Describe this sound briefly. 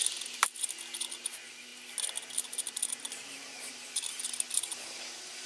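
Light metallic clinking of a spanner working the nuts on a gearbox casing, with small metal parts clinking in the hand.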